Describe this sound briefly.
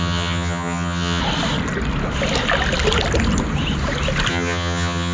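River water flowing and trickling.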